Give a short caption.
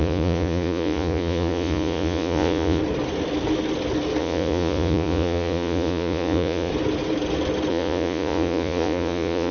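Bicycle rolling along an asphalt road: a steady mechanical hum from the moving bike.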